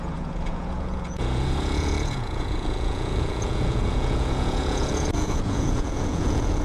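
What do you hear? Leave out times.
Single-cylinder 229cc air-cooled engine of a Vitacci Raven 250 dual-sport motorcycle running under way, over a steady rush of wind and road noise. The engine pitch shifts several times, climbing as it accelerates and stepping at gear changes.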